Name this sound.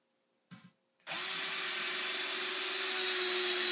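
drill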